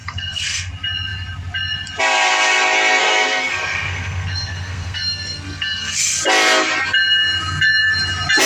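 Norfolk Southern locomotive 1158's air horn sounding a chord of several notes in two blasts, a longer one about two seconds in and a shorter one about six seconds in, over the low rumble of the approaching diesel locomotive. A loud burst of noise starts near the end as the locomotive comes alongside.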